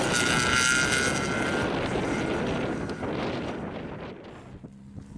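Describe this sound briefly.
Škoda Fabia slalom car driving past at racing pace, its engine revving up and down.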